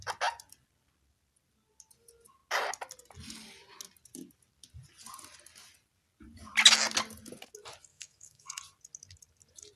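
Flying squirrel gnawing food: scattered small clicks and crunches, with a few louder short bursts of noise at the very start, about two and a half seconds in and, loudest, about six and a half seconds in.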